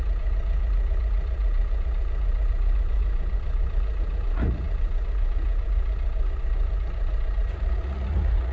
On the street. The sound of a tractor passing by and vanishing in the silence of the village. Then a post car arrives and stands with running engine while the postman empties the mail. Finally the car drives away.
Hupperdange, Traktor und Postauto
Auf der Straße. Das Geräusch von einem Traktor, der vorbeifährt und in der Stille des Tals verschwindet. Dann kommt ein Postauto und bleibt mit laufendem Motor stehen, während der Postbote den Briefkasten leert. Schließlich fährt das Auto davon.
Hupperdange, tracteur et camionnette des postes
Sur la route. Le bruit d’un tracteur qui passe et disparait dans le silence du village. Puis une camionnette des postes arrive et s’arrête moteur allumé pendant que le facteur vide la boite aux lettres. Enfin, la camionnette redémarre.
Hupperdange, Luxembourg, 13 September 2011